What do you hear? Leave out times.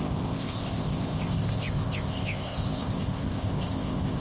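Steady outdoor background hum with a low drone, likely distant traffic, and a high hiss.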